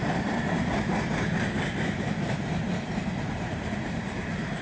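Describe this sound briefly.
Freight train cars rolling past with a steady, loud noise of steel wheels on rail.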